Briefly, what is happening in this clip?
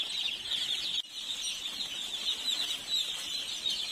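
A large flock of baby chicks peeping all at once: a dense, unbroken chorus of many high-pitched short chirps.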